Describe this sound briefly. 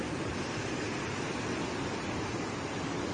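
A muddy river in flood rushing and churning over rocks, a steady loud roar of water.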